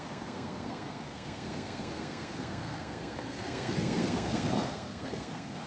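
Small waves breaking and washing up on a sandy beach, one wave coming in louder about three and a half seconds in, with wind rumbling on the microphone.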